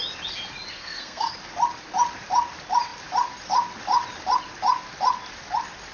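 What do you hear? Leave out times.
Female white-breasted waterhen calling.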